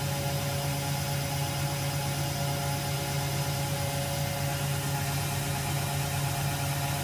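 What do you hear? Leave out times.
Front-loading washing machine spinning an unbalanced load: the motor and drum run at a steady speed, giving a steady low hum with a whine above it.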